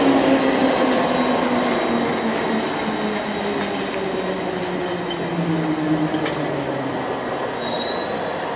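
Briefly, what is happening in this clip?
London Underground train running into the platform and braking to a stop, with wheels squealing on the rails.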